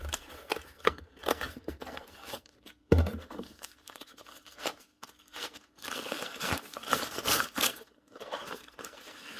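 Cardboard box being opened and brown packing paper crumpling and crinkling as a new field coil is unwrapped, with a dull thump a little over two and a half seconds in.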